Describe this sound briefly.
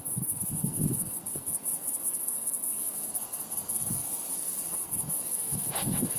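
Crickets chirping in a continuous high-pitched trill.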